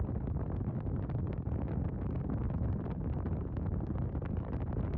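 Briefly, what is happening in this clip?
Wind buffeting the microphone at the window of a moving car, a first-generation Toyota Vios, with road noise beneath: a steady, loud rumble broken by many short crackles.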